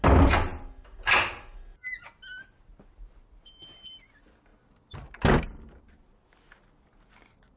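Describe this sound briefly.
Doors being opened and shut.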